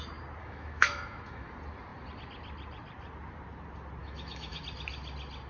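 Songbirds trilling in the trees: a faint rapid trill about two seconds in and a louder one just after four seconds. A single sharp knock about a second in, over a low steady rumble.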